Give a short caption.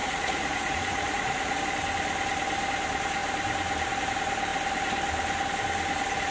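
Band sawmill running steadily with a mechanical drone.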